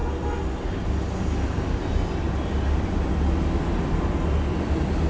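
Steady low rumble and hiss of kitchen background noise, even throughout, from around a gas stove with a pan of gravy on it.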